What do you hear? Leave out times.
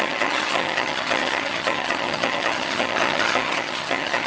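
Inline box-filling machine and its conveyor running.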